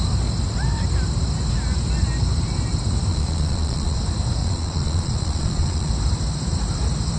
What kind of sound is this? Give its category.
Soundscapes > Nature